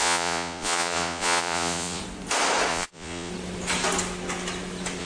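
Electric arc welding on a three-wheeler's steel body frame: four short bursts of crackling hiss in the first three seconds over a steady electrical hum. After an abrupt break about three seconds in, the hum goes on with fainter, weaker crackle.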